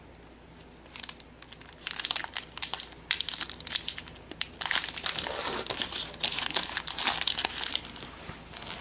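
Foil wrapper of a mint Aero chocolate bar being torn open and crinkled, a run of crackles that gets busier about four and a half seconds in.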